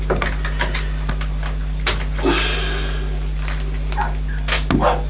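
Hard plastic clicks and knocks as the plastic mount for a gas boiler's potentiometer and thermostat is worked loose by hand, with a short scraping hiss near the middle and two sharp clicks near the end, over a steady low hum.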